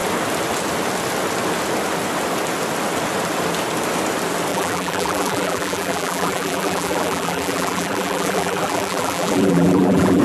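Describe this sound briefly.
Heavy rain falling steadily on the trees, with two rolls of thunder.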